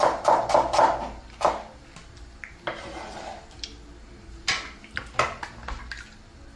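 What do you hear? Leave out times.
Cleaver chopping red onion on a wooden chopping board.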